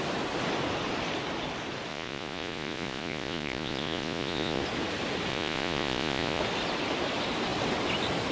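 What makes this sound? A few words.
ocean waves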